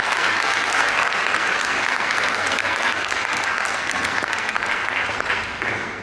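Audience applause, many hands clapping at a steady level, fading away near the end.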